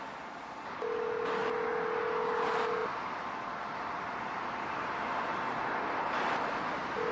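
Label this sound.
ringback tone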